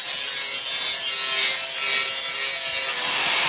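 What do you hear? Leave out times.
Electric angle grinder running against the steel blade of a fodder chaff cutter, sharpening it: a steady high motor whine under a continuous grinding hiss.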